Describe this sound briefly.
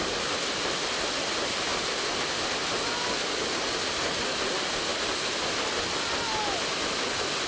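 Paddle wheel of the steamboat Natchez churning the river: a steady rush of splashing, falling water as the paddles beat through it.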